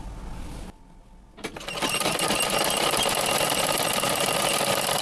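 Black domestic sewing machine stitching a kurta's shoulder seam. A click comes about one and a half seconds in, and the machine runs fast and steadily from about two seconds in.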